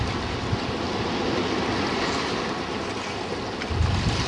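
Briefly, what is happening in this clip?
Wind buffeting the microphone in uneven gusts over a steady hiss of water at the shore.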